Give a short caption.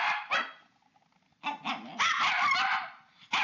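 Small dogs, papillons and a shih tzu, vocalising to one another.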